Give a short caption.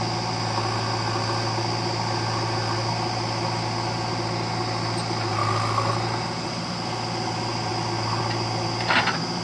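Diesel engine of a JCB 3DX backhoe loader running steadily under load while the backhoe arm digs soil.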